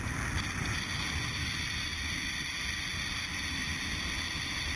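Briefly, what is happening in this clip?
Steady rush of freefall wind buffeting a skydiver's helmet-mounted camera microphone.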